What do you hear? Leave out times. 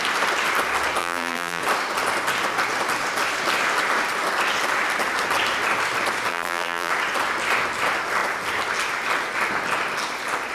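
Concert audience applauding.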